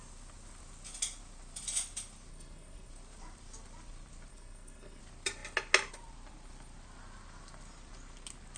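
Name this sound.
pots and utensils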